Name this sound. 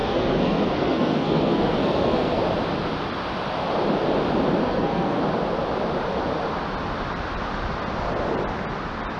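wind and surf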